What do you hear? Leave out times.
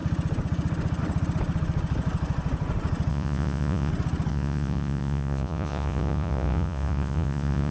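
1943 Royal Enfield WD/CO's 350 cc overhead-valve single-cylinder engine running under way.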